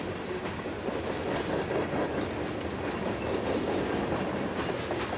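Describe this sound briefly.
Reading & Northern coal hopper cars rolling past at close range: a steady rumble of wheels on rail, with occasional sharp clicks from the wheels over the rail joints.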